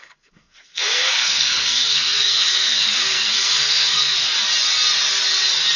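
A sharp knock, then about a second and a half in a corded angle grinder starts and runs steadily as its cut-off wheel cuts through square steel bar stock held in a vise.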